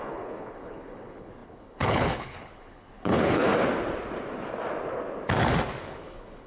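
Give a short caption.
Gao Saturn roman-light tube firing its shots one after another.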